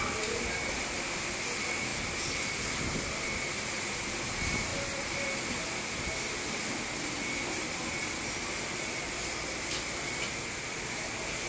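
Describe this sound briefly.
Steady factory machinery noise.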